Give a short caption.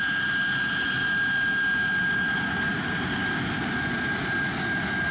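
De Havilland DH.112 Venom's Ghost turbojet running as the jet taxis: a steady high whine over a rumble.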